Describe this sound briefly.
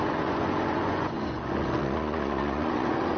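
Engine of a motor vehicle accelerating through its gears.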